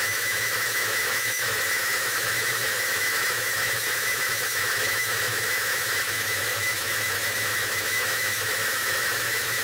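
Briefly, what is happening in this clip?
Harsh noise wall: a loud, unchanging wall of distorted static with a thin steady high tone running through it and a low hum band beneath.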